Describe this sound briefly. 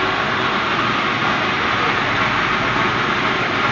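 Steady rushing machinery noise of a running solid-fuel package steam boiler, firing on briquettes, with a faint steady hum in it.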